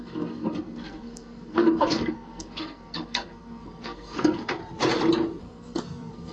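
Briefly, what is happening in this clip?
Case 770 backhoe loader running steadily while its bucket scrapes and knocks stone blocks off the rim of a stone-lined well.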